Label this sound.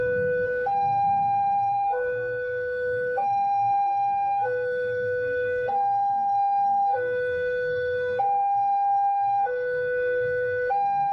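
level crossing alarm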